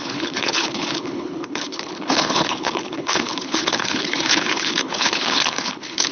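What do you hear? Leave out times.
Clear plastic blister packaging crinkling and crackling as hands pull an action figure out of it, in a dense run of irregular sharp crackles.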